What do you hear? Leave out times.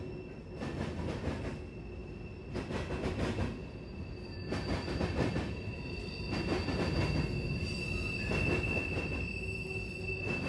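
Cars of a CSX manifest freight train, covered hoppers and tank cars, rolling past close by: a steady rumble of steel wheels on rail, with clacks repeating over the rail joints. Through it the wheels squeal in long, steady high tones that fade and return.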